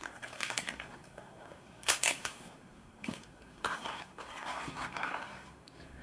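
McDonald's paper and cardboard food packaging being handled, rustling and crinkling in short bursts, with the loudest crackle about two seconds in.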